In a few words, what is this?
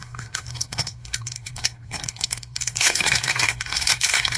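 plastic bag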